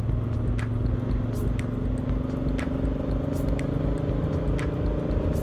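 Motorcycle engine running at cruising speed, with a heavy wind rumble over it. The engine note climbs slightly through the middle, then fades near the end, with a few faint ticks scattered throughout.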